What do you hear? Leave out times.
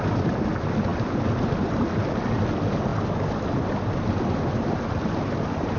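Stream water rushing and splashing over boulders in a small cascade, a loud, steady rush with no letup.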